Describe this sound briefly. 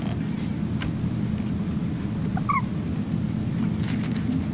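Puppy whimpering: a few single high whines early on.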